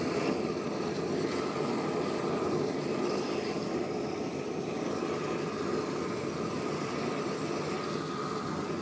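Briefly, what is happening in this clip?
Propane weed-burner torch burning steadily with a continuous rush of flame.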